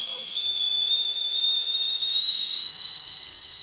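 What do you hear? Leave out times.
High-pitched whistling tone that slowly rises in pitch and grows louder.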